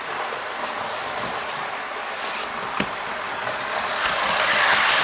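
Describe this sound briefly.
Stiff-bristled hand brush sweeping across a wooden board.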